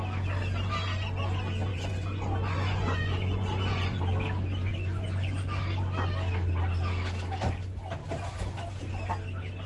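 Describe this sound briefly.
Dominant Brown D-102 breeder chickens clucking softly, many short scattered calls from the flock, over a low steady hum.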